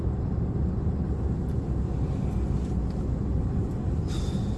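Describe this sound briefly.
Steady low rumble of a car heard from inside its cabin.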